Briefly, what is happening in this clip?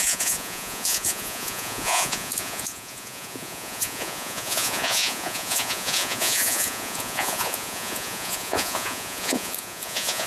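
Small plastic building bricks clicking and snapping together as a buildable figure is assembled by hand, with irregular sharp clicks throughout as pieces are pressed on and picked up off the table.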